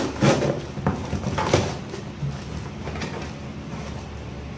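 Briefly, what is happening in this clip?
A kitchen knife slicing through packing tape and a cardboard box, with cardboard tearing, in several short scraping strokes.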